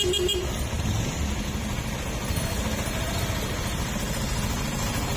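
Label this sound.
vehicle horn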